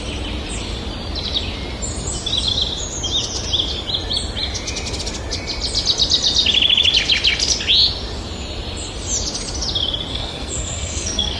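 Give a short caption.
Summer forest ambience: several birds singing in short phrases over a steady low background rumble.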